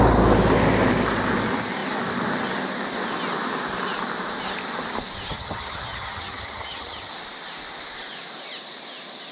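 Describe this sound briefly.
A vehicle passes.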